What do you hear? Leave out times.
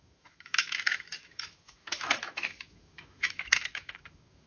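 Handling of small diecast model cars and their packaging: scattered light clicks and taps.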